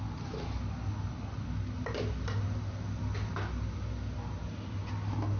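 A few light clicks and taps from salt being added to a cooking pot of raw dal and prawns, over a steady low hum.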